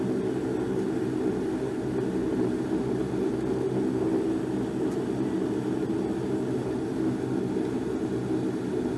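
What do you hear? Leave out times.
Bombardier Q400 Dash 8's Pratt & Whitney Canada PW150A turboprop engines and propellers running steadily at low power while the airliner is on the ground before takeoff, heard from inside the cabin: an even drone of several low tones.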